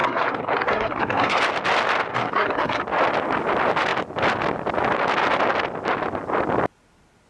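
Sea breeze blowing across a camera microphone on a beach: loud, gusty wind noise that drowns out everything else. It cuts off suddenly about a second before the end.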